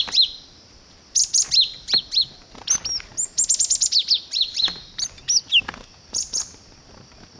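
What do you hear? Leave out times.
Cinereous tit calling.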